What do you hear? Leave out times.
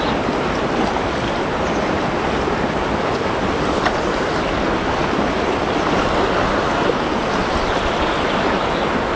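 River water rushing over a shallow rocky riffle: a steady rush of flowing water.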